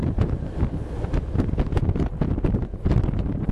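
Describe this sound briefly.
Wind buffeting the microphone in uneven gusts on a moving passenger train, over the train's low running noise.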